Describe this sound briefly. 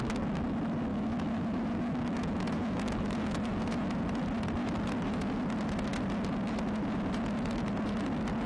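Steady wind rush on the microphone of a bike-mounted action camera, mixed with the rolling noise of road-bike tyres on asphalt, with a constant low hum underneath.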